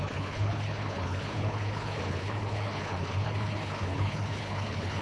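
A steady low mechanical hum under a wash of noise, changing slightly about five seconds in.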